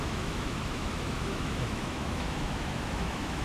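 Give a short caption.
Steady rushing of a waterfall and its river rapids, a loud even wash of water with no breaks; the flow is running very strong after rain.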